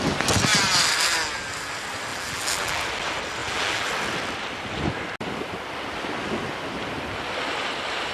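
Sea surf washing against shore rocks, with wind buffeting the microphone. About half a second in, a brief whirr and swish as a long cast goes out and line pays off the reel.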